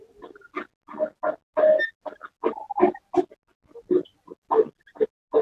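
Whiteboard marker squeaking faintly against the board in a quick run of short strokes, about three a second, as a math expression is written.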